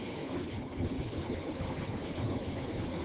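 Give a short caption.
Tracked rice combine harvester running steadily as it drives and cuts through a ripe paddy, its engine and machinery making a constant rumble.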